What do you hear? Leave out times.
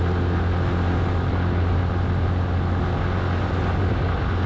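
Small Mercury tiller outboard motor running on a micro skiff under way.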